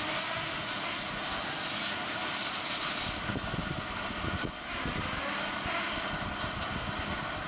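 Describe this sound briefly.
Team Associated RC10B6.1D 1/10 electric buggy's Ares 8.5T brushless motor whining and rising and falling in pitch as it is driven on a dirt track, under a loud, steady hiss.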